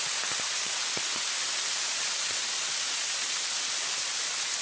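Chisuji Falls, a low, spring-fed cascade of many thin threads of water, pouring down a rock face and splashing into its pool with a steady hiss. A few sharp, louder drips stand out in the first second and a half.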